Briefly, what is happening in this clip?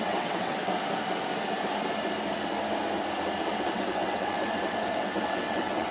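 The alternator rig powering a homemade HHO water electrolyzer runs with a steady mechanical whine and hum.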